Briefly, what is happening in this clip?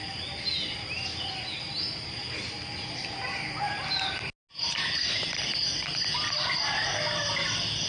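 Outdoor ambience of insects chirping in a steady, fast-pulsing high trill.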